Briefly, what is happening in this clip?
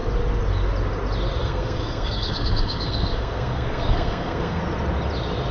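Morning nature ambience of birds calling.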